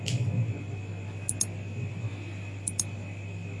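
Two pairs of short, sharp, high clicks, the pairs about one and a half seconds apart, over a steady low electrical hum.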